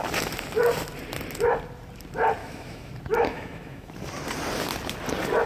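A dog barking in short single barks, five in a row about a second apart, with a few footstep clicks on the path.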